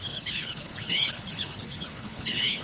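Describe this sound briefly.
Birds calling over the water.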